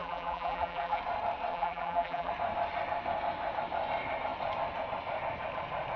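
HO-scale Broadway Limited 2-10-4 model steam locomotive running steadily along the track, heard from a camera riding on the train: a continuous mechanical running and rolling noise.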